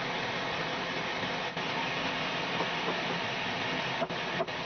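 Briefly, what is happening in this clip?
Sawmill band saw running steadily, its blade cutting through a wooden plank.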